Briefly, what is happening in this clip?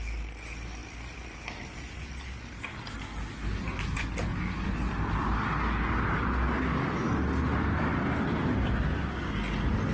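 Street sound from a moving bicycle: wind rumbling on the camera's microphone.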